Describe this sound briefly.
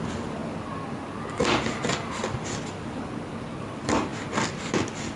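A kitchen knife slicing through a rolled filo-pastry log with a tahini and walnut filling, each cut ending in a sharp click as the blade meets the hard tabletop: about a dozen clicks at uneven intervals.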